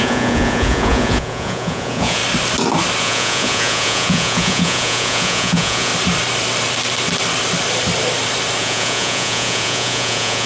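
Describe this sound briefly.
Ground beef and onions sizzling in a frying pan, a steady hiss, with a few sharp knocks of cookware.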